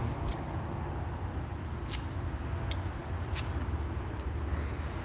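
About four light clinks with a short ring as old drive-shaft bushings are worked off the hub studs by hand, over a steady low hum.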